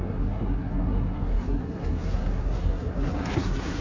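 Boat engine running steadily, with wind on the microphone. About three seconds in, a hooked cobia thrashes and splashes at the surface beside the boat.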